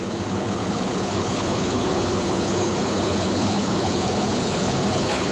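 Henschel DHG 1000 BB diesel-hydraulic locomotive's diesel engine running steadily as it rolls slowly in along the platform, growing gradually louder as it approaches.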